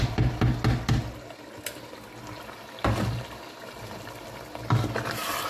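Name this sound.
cooking pot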